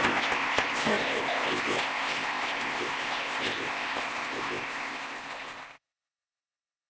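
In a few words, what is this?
audience applause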